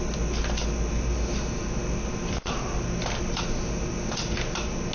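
Scattered light clicks from working a computer mouse and keyboard over a steady low background hum.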